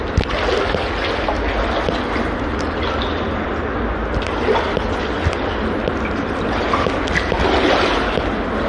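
Shallow brook water flowing along the floor of a culvert, a steady rush, with scattered sharp clicks and knocks over it.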